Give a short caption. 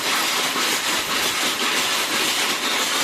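Fish being scrubbed in sand and small gravel to strip off their scales.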